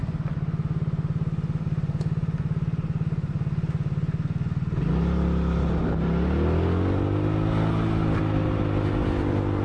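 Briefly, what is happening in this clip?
Motor vehicle engine running steadily.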